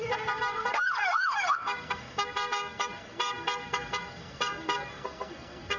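Car horns honking over and over, in several long toots, from passing parade cars. Near the start a patrol vehicle's siren gives a short two-cycle whoop.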